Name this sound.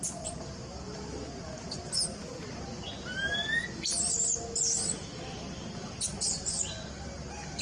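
animal calls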